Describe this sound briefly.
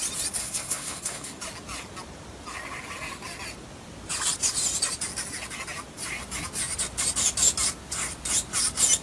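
Electric nail drill's bit filing a dip-powder nail: a high rasping hiss in short passes that start and stop.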